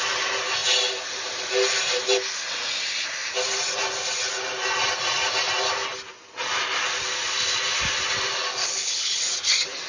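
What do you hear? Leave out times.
Hand-held electric dryer blowing air into the rear hub housing of a motorcycle's single-sided swingarm to dry it after a wash-down.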